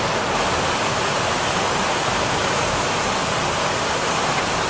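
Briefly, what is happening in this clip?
Heavy downpour pouring onto a flooded courtyard and parked cars: a steady, even hiss of rain that holds the same level throughout.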